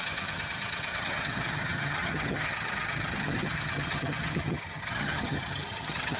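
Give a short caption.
New Holland tractor's diesel engine running steadily while hauling two trailers heavily loaded with sugarcane, slowly growing louder as it comes closer.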